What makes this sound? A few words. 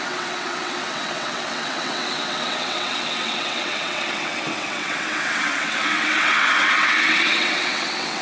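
machinery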